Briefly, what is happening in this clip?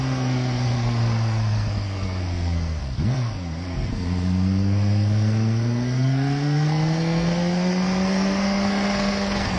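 Sport motorcycle engine under way, its pitch rising under throttle and falling back several times as the rider accelerates and eases off.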